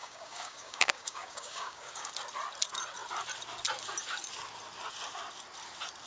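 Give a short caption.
Two dogs, a Great Dane and a smaller dog, vocalizing in irregular bursts through rough play.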